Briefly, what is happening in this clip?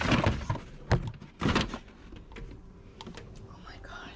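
Cardboard boxes, paper bags and books being rummaged through and shifted around inside a plastic recycling bin: paper and card rustling, with a string of knocks and thuds.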